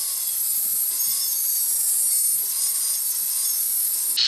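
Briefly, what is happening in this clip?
Angle grinder running and biting into metal davit tubing, its motor whine dipping and rising as the load changes.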